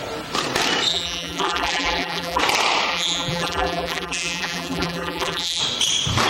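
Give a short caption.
Squash rallies: repeated sharp hits as the ball is struck by racquets and rebounds off the walls of a glass-backed court.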